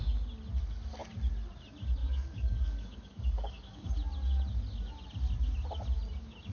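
Chicks peeping rapidly and continuously, with a hen clucking a few times. A low rumble swells and fades about once a second under them.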